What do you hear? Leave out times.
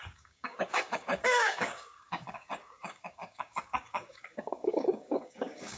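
A flock of chickens clucking in many short, quick calls.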